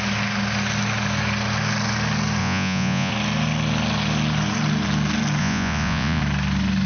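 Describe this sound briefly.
Douglas DC-3's twin radial piston engines running at high power as the plane rolls along the airfield on its take-off run, slowly growing louder as it comes closer.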